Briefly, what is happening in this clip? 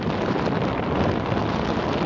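Steady wind noise on the microphone of a moving motorbike, with the bike's engine running underneath.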